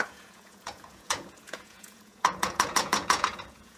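Black spoon stirring thick tomato sauce in a nonstick pan, knocking against the pan now and then, with a quick run of about eight knocks about two and a half seconds in.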